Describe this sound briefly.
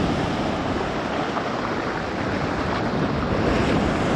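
Sea swell breaking and washing over the shore, with wind buffeting the microphone.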